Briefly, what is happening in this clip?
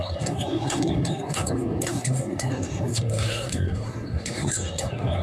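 Steel bicycle spokes clicking and ticking against each other as a replacement spoke is worked in and around the laced spokes of a rear wheel. There are many small, irregular clinks throughout.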